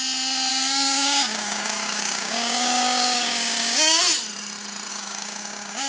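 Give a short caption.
Nitro glow engine (Savage XL 4.6 cc, two-stroke) of a 1/8-scale HPI Trophy Truggy RC truggy being driven, revving high and dropping back to idle over and over.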